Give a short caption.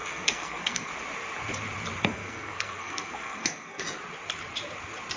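Eating at a table: a fork and spoon clicking now and then against china plates and a steel bowl, about a dozen sharp irregular clicks, over a steady background hiss.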